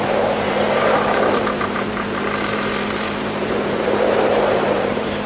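Steady hiss and hum of an old film soundtrack, with two gentle swells in the noise.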